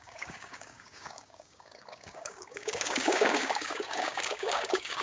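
Water pouring and trickling off a mesh keepnet as it is lifted and handled in a lake, with faint drips at first and a steady run of pouring water from about two and a half seconds in.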